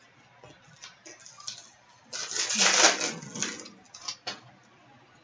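Trading cards and a crinkly plastic wrapper being handled: a few light clicks, then about a second and a half of rustling crinkle, then a couple more clicks near the end.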